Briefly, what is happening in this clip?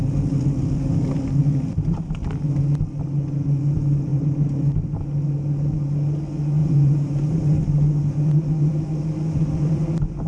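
Rolling noise of a mountain bike on pavement: the steady hum of the tyres, whose pitch drifts slightly with speed, under wind rumbling on a bike-mounted camera's microphone. A few short knocks come from bumps in the path.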